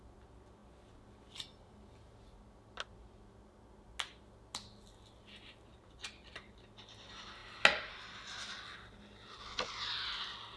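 Light clicks and taps of a heart-shaped cake mold being worked off a chilled crepe cake. Toward the end comes one sharp click, then a crinkling rustle of a thin plastic sheet being peeled from the cake's side.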